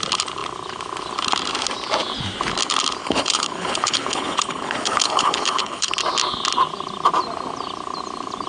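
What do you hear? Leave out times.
Month-old saluki puppies growling and scuffling as they play-fight.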